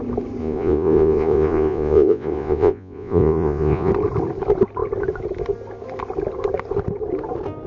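Muffled underwater noise from a camera submerged in seawater: a steady, dull churning of water with many scattered small clicks and knocks.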